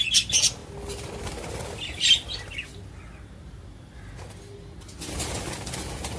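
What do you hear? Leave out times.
Cockatiels flapping their wings in a wire cage, in separate flurries.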